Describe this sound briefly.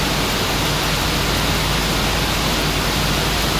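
Steady rushing of air with a low hum underneath, the waiting sound of a chassis dyno cell between pulls with a Coyote V8 Mustang on the rollers.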